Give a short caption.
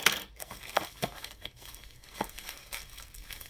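Plastic poly mailer bag crinkling and tearing as it is cut with scissors and pulled open by hand, a steady stream of sharp crackles and clicks.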